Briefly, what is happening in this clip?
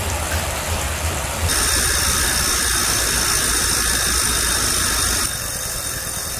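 2018 Wahoo Kickr direct-drive smart trainer with a road bike on it running quietly: a soft, steady whir of the chain, cassette and flywheel while pedalled at about 13 mph in the big ring and middle cog.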